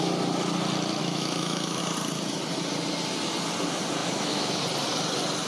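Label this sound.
vehicle engine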